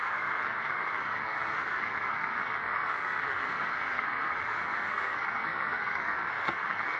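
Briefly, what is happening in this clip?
Steady, loud hiss of radio static on a communications channel between transmissions.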